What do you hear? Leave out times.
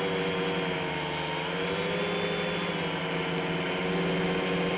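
Quadcopter's electric motors and propellers whirring steadily, heard close from the onboard camera.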